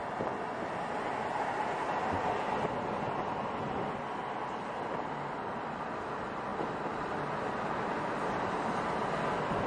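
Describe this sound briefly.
Road noise from inside a car driving on a highway: steady tyre and engine noise.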